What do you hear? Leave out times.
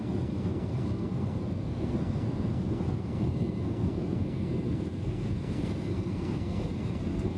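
Cabin noise of a Boeing 737-800 landing, heard from a window seat over the wing: a loud, steady rumble of engines and airflow.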